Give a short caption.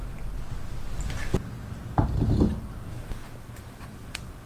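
Plywood parts of a homemade drill-driven wood lathe being slid along its wooden bed and set in place.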